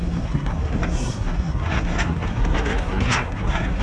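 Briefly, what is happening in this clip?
Strong wind buffeting the microphone in a steady low rumble, over water rushing and slapping against the hull of a Topper Topaz sailing dinghy under way.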